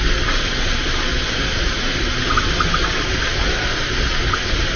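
Bambu Lab 3D printer running mid-print: a steady whir of fans and motors, with a few faint short ticks.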